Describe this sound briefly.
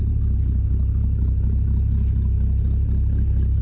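1981 Jeep CJ7's engine running with a steady low rumble.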